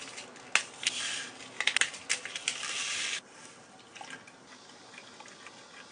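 A few sharp clicks and taps of glass and dishware. Then water is poured from a small glass measuring cup onto instant coffee in a dish for under a second and stops sharply. Afterwards there are only faint scrapes of a wooden spoon stirring to dissolve the coffee.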